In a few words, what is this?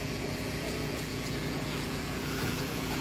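vehicle engine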